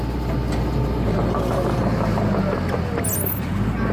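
Small crawler bulldozer's diesel engine running steadily as the machine tracks over loose soil, with scattered clicks from the running gear. A brief high squeak comes about two and a half seconds in.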